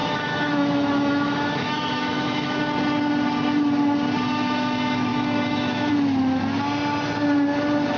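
John Deere self-propelled forage harvester picking up and chopping a grass windrow for silage, its engine and chopping drum running with a loud, steady whine. The pitch sags briefly about six and a half seconds in, then comes back up.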